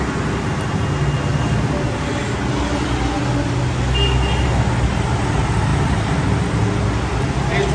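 Road traffic noise with a motor vehicle's engine rumbling, growing gradually louder. A brief high beep comes about four seconds in.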